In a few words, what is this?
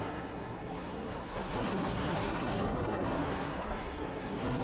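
sea waves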